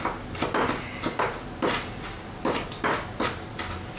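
Kitchen knife mincing pepper grass greens on a wooden cutting board: a run of sharp, uneven chops, roughly two a second.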